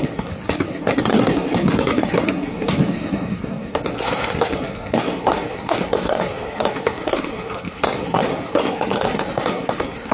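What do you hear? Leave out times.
Aerial fireworks display: shells bursting one after another in a steady run of sharp bangs, with crackling in between.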